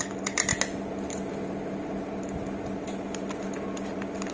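Burger wrapping paper crinkling as it is folded and pressed around a sandwich by hand: a flurry of crinkles in the first second, then only a few faint ones. A steady low hum runs underneath.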